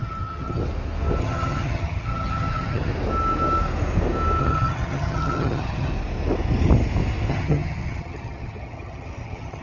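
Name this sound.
wheel loader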